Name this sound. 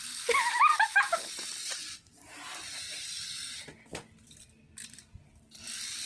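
toy motor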